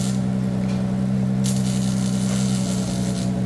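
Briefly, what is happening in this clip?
Dodge Challenger's 392 (6.4-litre) Hemi V8 droning steadily, heard from inside the cabin while driving, with two stretches of hiss over it.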